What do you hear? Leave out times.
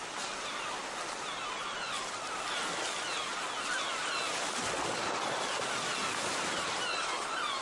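Small waves lapping on a lake shore with wind, under many short waterbird calls.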